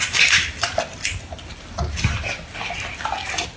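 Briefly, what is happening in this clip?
Doberman chewing and biting into a whole raw tilapia: irregular sharp crunches and clicks of teeth on the fish.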